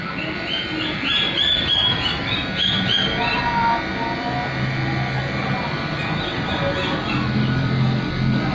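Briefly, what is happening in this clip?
Corded electric pet clippers running steadily while trimming a dog's coat.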